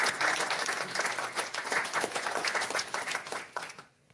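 A small audience applauding with rapid, dense clapping that dies away about three and a half seconds in.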